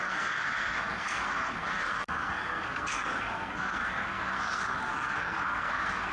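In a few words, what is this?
crow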